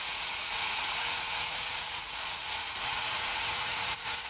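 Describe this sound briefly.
Electric angle grinder running continuously, its disc grinding the threaded end of a steel cylinder head bolt to a cone and cutting grooves across the threads. It gives a steady whine under a harsh grinding hiss that eases off briefly several times as the bolt is lifted from the disc.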